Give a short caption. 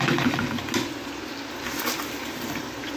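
Chicken breast mini fillets sizzling in hot oil in a non-stick frying pan.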